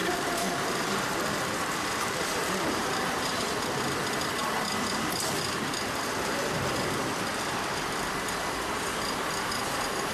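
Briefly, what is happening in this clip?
Steady machinery noise of an automatic carton packing line running.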